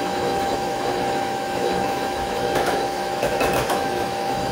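Electric hand mixer running steadily at one speed, its beaters whirring through a bowl of wet batter.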